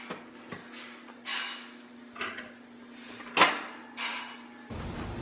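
A wire oven rack clinking on a tile counter and a dark enamelware pot with a glass lid being set onto it: a few light knocks and one sharper knock about three seconds in, over a faint steady hum. Near the end a steady low outdoor rumble takes over.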